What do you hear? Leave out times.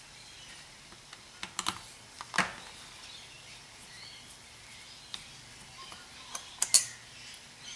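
A screwdriver clicking and tapping against the metal of a Yamaha XJ900S carburettor bank as its screws are worked loose: scattered light clicks.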